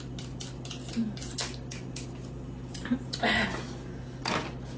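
Light clicking and rustling of food packaging being handled and opened at a table, with louder rustles about three and a half and four and a half seconds in.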